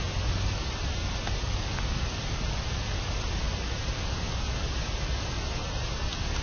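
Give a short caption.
Steady hiss of amplified background noise with a few faint, scattered clicks, heard while monitoring for sounds from underground. The uploader takes such sounds for signs of people in a tunnel about 20 m below ground.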